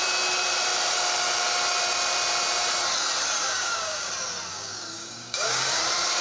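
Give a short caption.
Angle grinder with a thin cutting disc grinding down a small gear that spins in a cordless drill's chuck, used as a makeshift lathe. Both motors run with a steady grinding noise.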